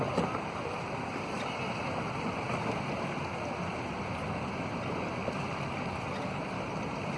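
Steady rush of shallow river water flowing past, with a light paddle splash near the start.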